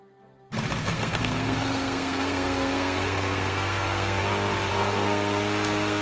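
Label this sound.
helicopter engine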